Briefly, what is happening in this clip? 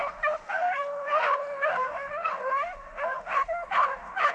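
A pack of rabbit-hunting dogs baying as they run a rabbit's trail.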